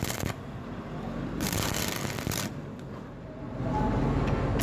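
Stick welding on cast iron: the electrode's arc crackling and spitting in short bursts of about a second, with pauses between them, one run ending about half a second in, another in the middle, and a third starting near the end.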